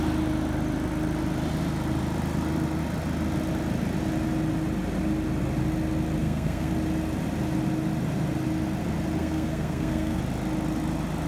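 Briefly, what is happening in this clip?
Hurricane X3 stand-on leaf blower running steadily, a constant engine drone under the rush of its air blast as it pushes wet leaves.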